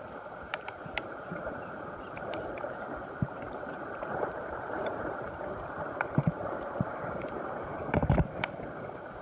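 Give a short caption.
Spinning reel being cranked to retrieve a lure on an ultralight casting rod, over a steady wash of sea water and wind. Scattered clicks and knocks from handling the rod and reel.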